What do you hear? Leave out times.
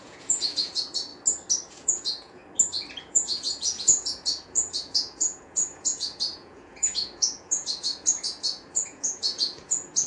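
European goldfinches singing: a fast, continuous twittering of short high chirps.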